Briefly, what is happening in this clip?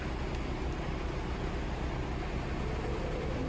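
Steady low rumble of motor vehicles, with a faint engine hum running through it.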